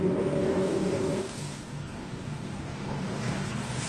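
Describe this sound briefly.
Wok cooking over a gas burner. First there is a steady burner noise as liquid is poured into the hot wok.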